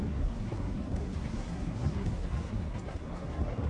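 Cabin noise of the Rolls-Royce 102EX electric prototype on the move: a steady road and tyre rumble with a faint whine that rises slowly in pitch.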